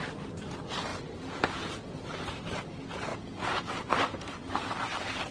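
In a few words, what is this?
rag wiping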